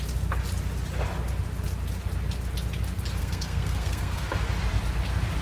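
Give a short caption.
Freezing rain falling steadily on ice-coated pine trees, a continuous hiss broken by scattered sharp ticks and clicks of drops and bits of ice striking.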